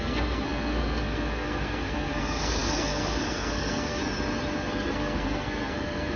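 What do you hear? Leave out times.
Queensland Rail electric suburban train standing at the platform with a steady low hum as its sliding doors close.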